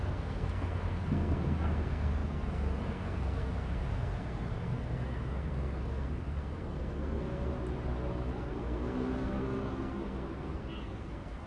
同心園, 苗栗市 Miaoli City - Next to the tracks
The train runs through, Next to the tracks, Fireworks sound, Bird call, Dog sounds
Zoom H2n MS+XY
Miaoli County, Taiwan, 26 March, 16:33